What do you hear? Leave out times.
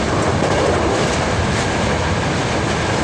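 Hankyu 8000 series electric train running at speed, heard from the front of the leading car: a steady rumble of wheels on rail, with clicks over rail joints.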